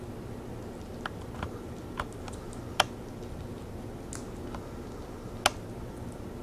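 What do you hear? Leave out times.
Baby fox squirrels making faint, scattered sharp clicks and taps on a wooden tabletop, about a dozen at irregular intervals, two of them louder than the rest.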